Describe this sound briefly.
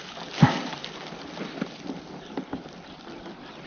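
Close handling noises from fishing gear as the live bait is changed on a set line.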